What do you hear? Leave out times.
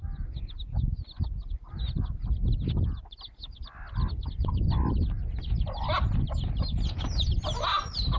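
Chicks peeping in a steady stream of short high calls.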